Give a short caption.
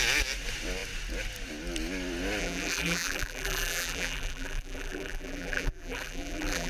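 Dirt bike engine heard from the rider's helmet camera, revving up and down over and over as the throttle is worked on a rough trail, with a low rumble of wind on the microphone and a few sharp knocks.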